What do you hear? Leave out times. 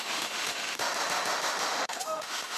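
Glock pistols firing fast.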